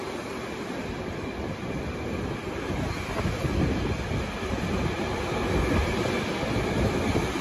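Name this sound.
freight train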